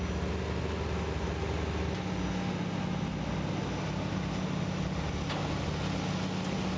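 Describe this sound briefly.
Manitowoc 4600 dragline's engine running steadily under load as the machine digs and swings its bucket.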